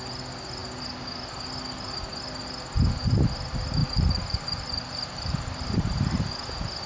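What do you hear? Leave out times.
Meadow insects chirring without a break: a steady high whine under a fast, pulsing trill.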